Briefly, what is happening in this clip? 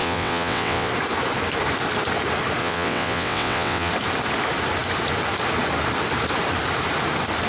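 Steady rain falling, a continuous hiss dotted with the small ticks of individual drops hitting a surface.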